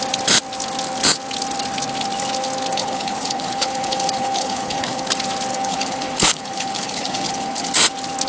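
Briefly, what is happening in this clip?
Wire-feed welder tack-welding a steel bar to a lead-screw nut.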